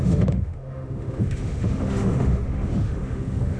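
Strong wind buffeting the microphone over a steady low drone, with water sloshing and splashing against a kayak as a paddle is stroked through choppy sea.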